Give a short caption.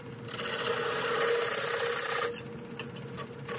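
A turning tool cutting away the tenon on the base of a California pepper wood dish spinning on a lathe, with shavings coming off.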